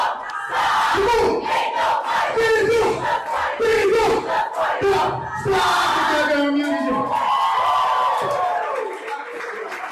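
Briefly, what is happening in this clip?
A crowd shouting and chanting together, loud and continuous in short repeated shouts, led by a man shouting into a microphone.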